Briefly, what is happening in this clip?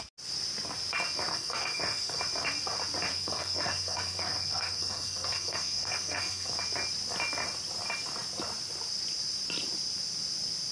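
Catfish pieces sizzling and crackling as they deep-fry in hot oil in an iron kadai.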